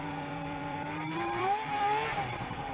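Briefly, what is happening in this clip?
Snowmobile engine running at a steady cruise.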